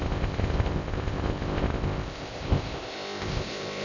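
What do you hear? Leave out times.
Quadcopter motors spinning 12-inch propellers in a steady hum, with heavy wind buffeting on the onboard microphone.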